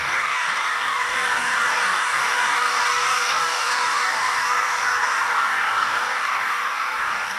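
HO-scale model ScaleTrains ES44AC diesel locomotives running, a steady diesel-like hum and hiss with little bass that grows louder over the first few seconds and then slowly fades.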